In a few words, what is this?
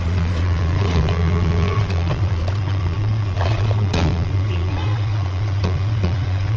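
motor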